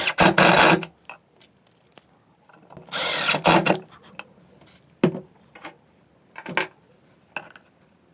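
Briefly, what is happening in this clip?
Cordless driver running in five short bursts, driving screws through metal brackets into a wooden shelf.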